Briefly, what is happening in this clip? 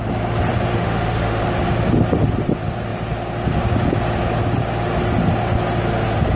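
1999 Bobcat 873 skid steer's four-cylinder diesel engine running steadily, with wind buffeting the microphone.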